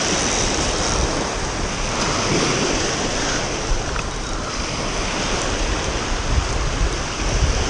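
Small waves breaking and washing up over a pebble beach, a steady surf wash, with wind rumbling on the microphone.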